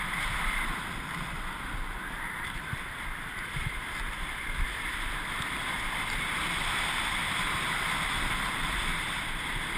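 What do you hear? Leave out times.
Snowboard sliding and carving over groomed snow: a steady hiss and scrape of the board.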